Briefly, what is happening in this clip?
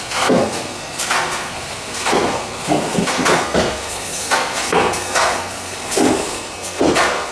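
Irregular clicks and knocks of hand work on a bare pickup-truck door, as a removed part is fitted and bolted back on.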